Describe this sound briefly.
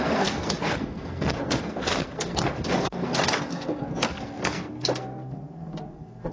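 In-car sound of a Vauxhall Nova rallycross car rolling over: the engine running hard.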